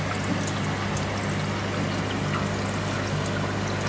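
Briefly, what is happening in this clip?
Aquarium filter running: a steady trickle and pour of circulating water over a constant low hum.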